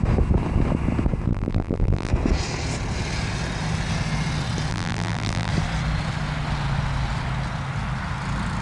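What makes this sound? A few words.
quad bike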